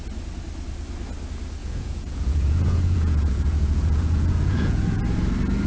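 Honda NC700X's parallel-twin engine heard through a helmet microphone, running low and quiet, then opening up about two and a half seconds in as the motorcycle accelerates away. The engine note rises and it grows louder, over a low rumble of wind.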